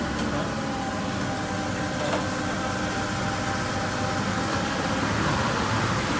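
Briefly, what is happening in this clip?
An engine idling steadily.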